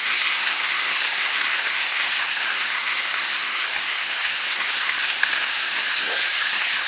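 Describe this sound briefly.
Whole koi (climbing perch) frying in hot mustard oil in a frying pan: a loud, steady sizzle that rises sharply as the fish go into the oil.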